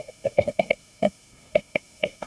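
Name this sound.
stylus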